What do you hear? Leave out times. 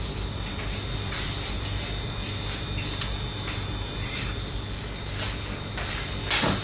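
Kitchen food-prep handling over a steady low hum: faint scraping and tapping of a knife and bread on a wooden board.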